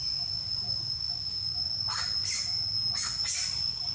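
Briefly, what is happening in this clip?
A steady high-pitched insect drone.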